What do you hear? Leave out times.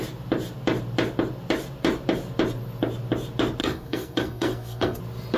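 White chalk writing on a green chalkboard.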